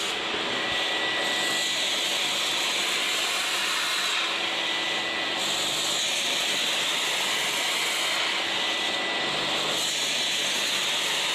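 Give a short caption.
Spray-extraction washing vacuum cleaner running loudly, its nozzle drawn over fabric upholstery.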